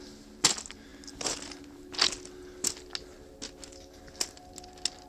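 Footsteps crunching on a path of loose stones dusted with snow, about one step every two-thirds of a second, stopping about five seconds in.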